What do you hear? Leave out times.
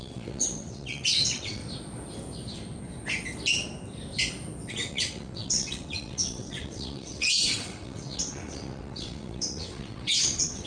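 Small birds chirping: short high chirps scattered irregularly, over a steady low background hum.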